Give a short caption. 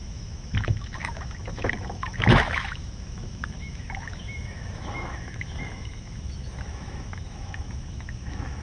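A hooked bass splashing and thrashing at the side of a fishing kayak as it is pulled from the water.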